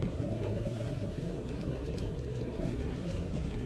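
Steady engine drone and road noise from inside the cab of a Fiat Scudo van on the move, low-pitched and even throughout.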